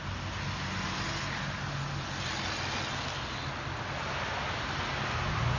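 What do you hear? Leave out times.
2018 Chevy Silverado Z71 exhaust, a 3-inch dual system through a Flowmaster Super 10 muffler with the factory catalytic converters kept.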